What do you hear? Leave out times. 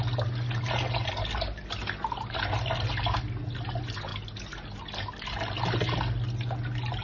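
Tap water running into a stainless steel sink, with irregular splashing as gloved hands rinse and scrub under the stream.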